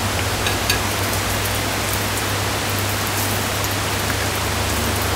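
Steady rain falling, heard as an even hiss, over a low steady hum, with a couple of faint clicks about half a second in.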